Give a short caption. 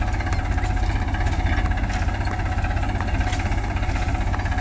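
Farm tractor's diesel engine running steadily as it pulls a seed drill sowing cotton.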